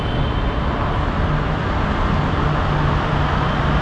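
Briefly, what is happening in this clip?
Steady road-traffic noise, a continuous low rumble with a faint engine hum.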